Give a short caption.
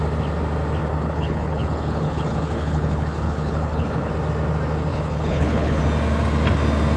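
Diesel engine of a Samsung wheeled excavator running steadily as the machine works.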